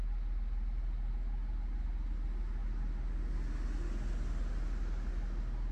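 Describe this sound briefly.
Siemens Desiro Classic (DB class 642) diesel multiple unit's engines running steadily at the platform, a constant low drone with a steady hum.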